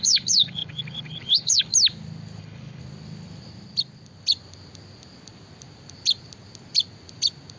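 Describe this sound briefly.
White-headed munia singing canary-style rolling trills.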